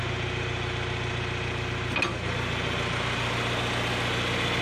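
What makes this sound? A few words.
backhoe engine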